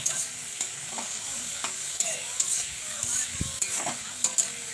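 Prawns, onion and tomato sizzling in oil in a metal kadai while a metal spatula stirs them, scraping and clinking irregularly against the pan.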